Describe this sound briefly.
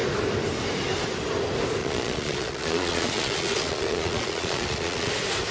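Union Pacific intermodal freight train of truck trailers on flatcars passing at speed: a steady rumble of wheels on rail, clattering over the rail joints, with a constant humming tone running through it.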